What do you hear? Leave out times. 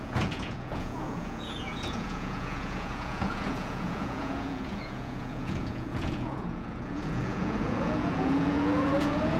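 Jelcz M121 city bus heard from inside the passenger cabin: the engine and driveline drop in pitch as the bus slows.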